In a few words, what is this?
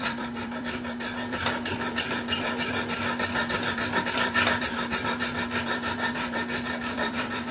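file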